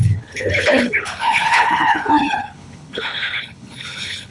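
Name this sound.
rooster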